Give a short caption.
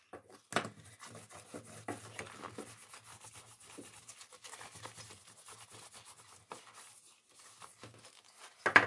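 Gloved hands rubbing metal polishing gel over an engraved metal dish.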